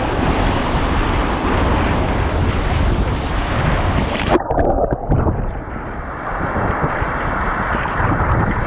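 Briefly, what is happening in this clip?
Rough sea surf rushing and breaking, with wind buffeting the microphone as a low rumble.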